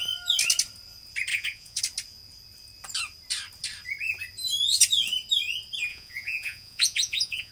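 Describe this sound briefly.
Caged oriental magpie-robin of the 'koci' kacer type singing.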